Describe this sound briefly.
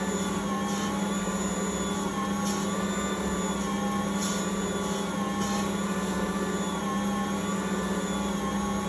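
Ankarsrum Original Assistant stand mixer running steadily while its roller and scraper knead pizza dough in the turning stainless steel bowl: a motor hum that wavers slightly in pitch, with light irregular knocks.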